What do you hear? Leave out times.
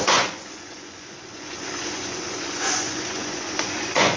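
Chicken pieces sizzling in hot oil in a nonstick frying pan. Over the first two-thirds, a series of sharp clicks comes from metal tongs knocking against the pan and each other as the pieces are turned.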